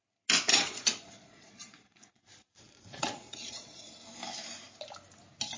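A ladle stirring chicken stew in an aluminium pressure cooker: a few sharp clinks against the pot about half a second in, then scraping and stirring through the liquid.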